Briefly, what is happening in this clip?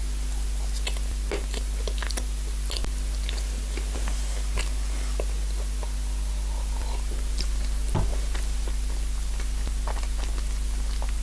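Close-miked biting and crunching of small, hard white balls of edible clay, with scattered sharp crunches and chewing between them. A steady low electrical hum runs underneath.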